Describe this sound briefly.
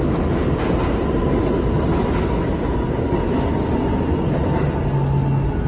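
New York City subway train running through the station, its wheels rumbling and clacking over the rail joints with some wheel squeal.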